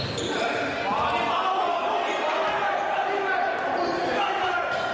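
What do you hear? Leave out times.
Basketball game sounds echoing through a sports hall: a ball bouncing on the court floor again and again, with players' and spectators' voices calling out.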